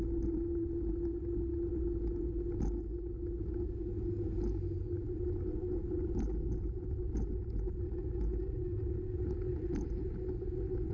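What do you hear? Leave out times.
Steady riding noise from a bicycle-mounted camera: a low rumble of wind on the microphone and tyres on pavement, with a constant hum.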